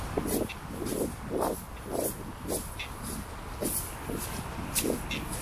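Footsteps on a sandy path scattered with dry fallen leaves, at a steady walking pace of about two steps a second, over a low steady rumble.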